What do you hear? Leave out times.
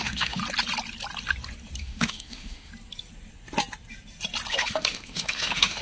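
Hands swishing and rinsing ash gourd pieces in a steel bowl of water: faint splashing and dripping with a few short sharp knocks, washing off the lime from an overnight soak.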